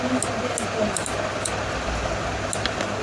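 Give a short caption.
Computer mouse clicking, single clicks and quick clusters of clicks, over a steady low hum.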